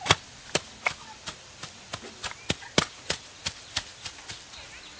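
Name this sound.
hand slaps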